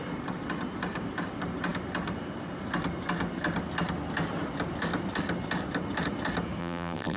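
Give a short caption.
CNC oscillating-knife leather cutter at work: rapid, irregular clicking and tapping from the tool head over a steady machine hum.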